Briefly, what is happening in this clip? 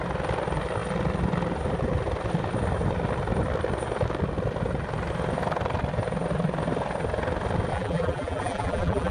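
CH-146 Griffon twin-turboshaft helicopter hovering low with a slung load, a steady close-up rotor chop and turbine noise that holds level throughout.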